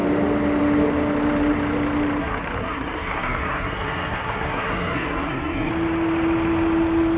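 Street traffic noise with vehicle engines running and a steady engine hum. Another engine hum comes in about halfway through, and a vehicle passes close near the end.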